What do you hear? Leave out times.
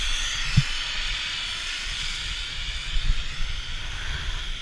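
Skis sliding and scraping over groomed snow, with wind rumbling on the camera microphone and the steady hiss of snowmaking guns spraying across the run. The noise swells several times as the skier turns.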